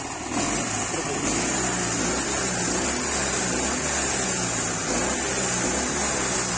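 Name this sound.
motorcycle engine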